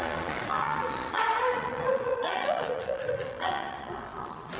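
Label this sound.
pet animal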